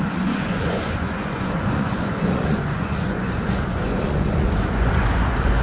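A steady, low engine drone that gets louder in the second half, with a deeper rumble coming in about four seconds in.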